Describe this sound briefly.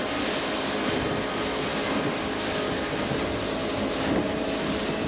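Open motorboat running at speed on choppy sea: the engine's steady drone over the rush of water and spray, with wind on the microphone.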